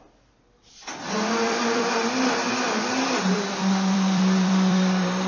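Countertop electric blender switched on about half a second in and running at full speed, blending a thick batter of eggs, condensed milk, grated coconut and grated cheese. Its motor hum wavers, then drops a little and holds steady.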